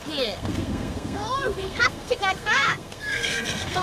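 Horses whinnying several times, high arching calls with a quavering tail, over the steady noise of storm wind and rain.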